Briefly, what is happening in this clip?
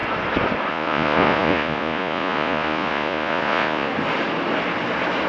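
Boeing 787-8 Dreamliner on final approach with landing gear down.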